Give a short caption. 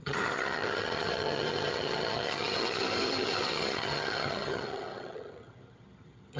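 Electric X-axis power feed on a JET JTM-4VS-1 vertical milling machine, running the table in four separate runs of steady motor whine, with sharp switch clicks as it is stopped and started.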